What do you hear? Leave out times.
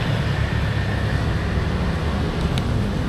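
Steady low rumble of street traffic.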